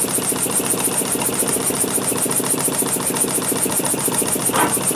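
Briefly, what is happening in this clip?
Small model single-acting steam mill engine running fast, with rapid even exhaust beats and a steady hiss, driving an aluminium model oil pump jack by belt. Its walking beam and linkages work along with the engine.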